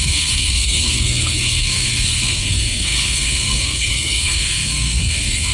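Freehub of a Campagnolo carbon rear wheel with a ceramic-bearing hub, coasting freely after a spin: its pawls give a loud, fast, steady ratcheting buzz that eases slightly as the wheel slows.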